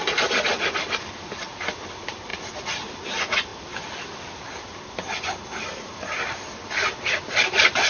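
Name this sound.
glue applicator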